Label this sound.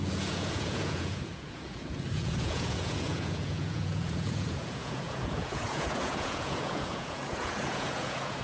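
lake waves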